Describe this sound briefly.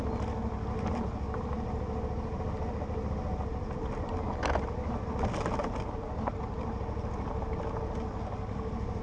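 Touring motorcycle's engine running at a steady speed over a rough gravel road, with a constant low rumble.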